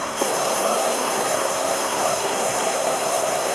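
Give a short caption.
A 1965 Sears pressurized liquid-fuel lantern burning with a steady hiss from its lit mantle.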